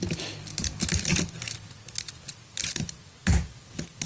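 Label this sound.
keyboard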